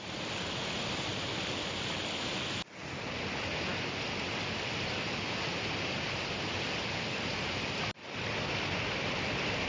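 Steady rushing of a fast, shallow river pouring over rock cascades, dropping out for a moment three times.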